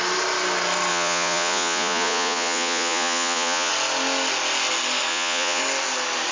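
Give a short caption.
Naturally aspirated pulling tractor's engine at full throttle under load through a pull.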